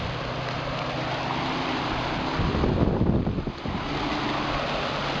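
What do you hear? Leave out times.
Small waves washing and breaking onto a sandy beach, with wind on the microphone.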